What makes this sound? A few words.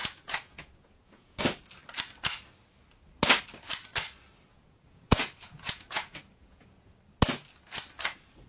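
airsoft pistol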